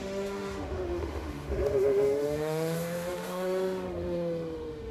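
Silk Cut Jaguar sports-prototype race car's engine running hard as it passes. The pitch dips briefly, rises, then falls as the car goes by, loudest about one and a half seconds in.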